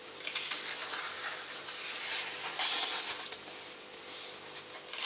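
Soft paper rustle of a hand sliding over and turning the large pages of a colouring book, with a louder swish about three seconds in as a page turns over.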